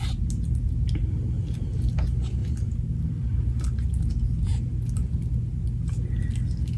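Wooden popsicle stick stirring and pulling thickening, sticky glue slime in a small plastic cup: faint, irregular wet clicks and squishes over a steady low hum.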